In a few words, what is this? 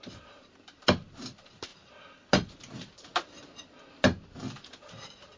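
bricks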